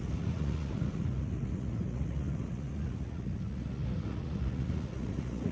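Wind rumbling and buffeting on the microphone, steady throughout, over the wash of the sea.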